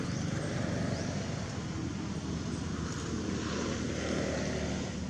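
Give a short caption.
Steady outdoor background rumble with a low hum, with a few faint, short high chirps on top.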